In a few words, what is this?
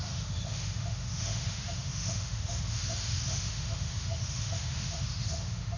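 birds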